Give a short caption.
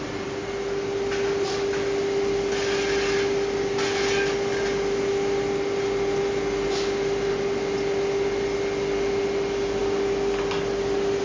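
Steady hum and hiss of a shovel factory's paint-line conveyor and machinery, with scattered clanks of steel shovel blades being handled on the conveyor hooks. A few brief, louder noisy bursts.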